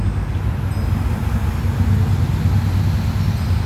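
Hard cider being poured from a glass bottle into a glass and foaming up, over a steady low rumble.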